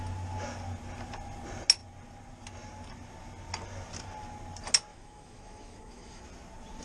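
Two sharp clicks about three seconds apart, with a few fainter ticks, over a faint steady hum.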